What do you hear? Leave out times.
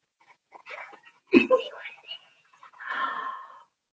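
Soft, broken speech and whispering.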